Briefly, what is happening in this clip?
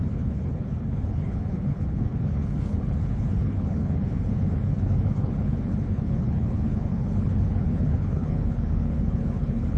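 Steady low drone heard inside the cabin of a 2009 NABI 40-LFW hybrid transit bus: its Cummins ISB 6.7-litre diesel and Allison EP40 hybrid drive running, mixed with road noise.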